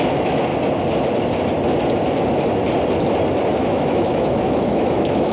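A train running along the track: a steady, dense rumble with faint light clicks over it.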